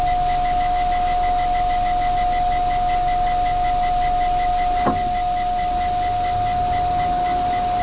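A loud, steady, high-pitched tone, with a faint fast ticking of about three a second behind it. A short knock sounds about halfway through, and several further steady tones join in near the end.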